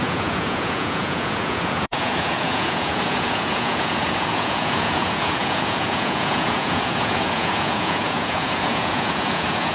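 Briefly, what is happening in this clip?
Steady rushing noise of a waterfall and fast-flowing river water.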